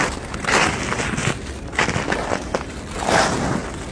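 Footsteps crunching and breaking through crusted, icy snow, a step about every two-thirds of a second.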